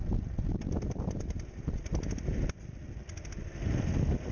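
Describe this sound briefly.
Trusty garden tractor's 5.5 hp JAP single-cylinder engine running under load while pulling a plough.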